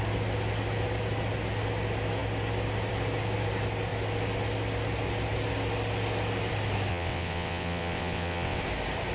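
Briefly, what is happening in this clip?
Hawker Sea Fury T20's Bristol Centaurus radial engine heard from inside the cockpit in flight: a deep, steady drone under a constant rush of air.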